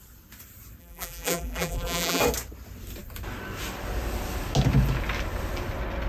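Handling sounds on a kitchen counter: a sharp click followed by a brief scraping rub, then another click about four and a half seconds in as a glass bottle is lifted off the countertop.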